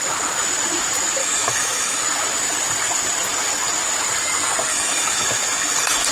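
Steady outdoor hiss with a thin, high whine over it. About five and a half seconds in, a sharp wooden knock and then two lighter clicks as green sticks are laid across a bed of wood embers.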